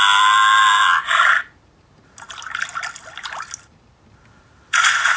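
A pitched animal call of an ox, lasting about a second and a half. After it come crackling, bubbling water sounds, and then a louder rush of water near the end.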